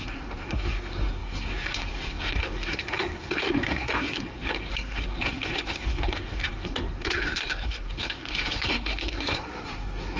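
Irregular sharp metallic clinks and knocks, coming in clusters, as the cylinder head of a Vauxhall Astra's 1.6 petrol engine is wrestled loose and lifted off the engine block.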